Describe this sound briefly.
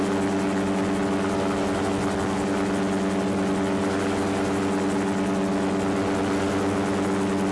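Gyrocopter engine and pusher propeller running at takeoff power as the gyro rolls down the runway and lifts off, a loud steady drone that holds one pitch throughout.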